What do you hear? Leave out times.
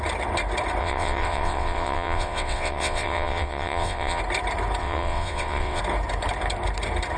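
Class 3 off-road race vehicle's engine running steadily on a rough dirt road, heard from inside the cab, with constant rattling from the body and suspension.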